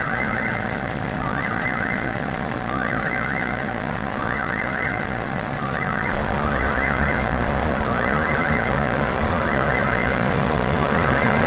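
Railway level-crossing warning bell ringing in short, evenly spaced bursts about once a second. A low rumble joins about halfway through.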